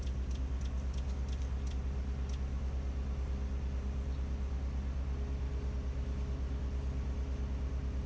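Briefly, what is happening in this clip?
Tadano crane's engine running steadily under load, heard from inside the operator's cab while it hoists a load.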